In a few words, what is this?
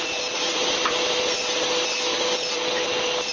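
power tool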